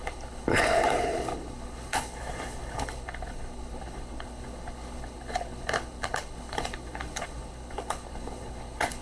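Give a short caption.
Scattered clicks and taps of hard plastic as a cheap LED flashlight's plastic housing is handled and taken apart by hand, with a few short louder scrapes and rustles.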